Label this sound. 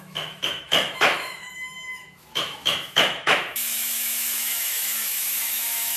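wooden boards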